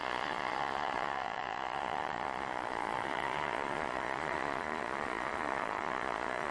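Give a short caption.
Boeing 747-400 freighter's four jet engines during landing and rollout: a loud, steady jet rumble.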